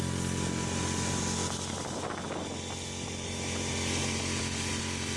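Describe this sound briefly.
Parsun F5 four-stroke 5 hp outboard motor running steadily under way, pushing an inflatable boat.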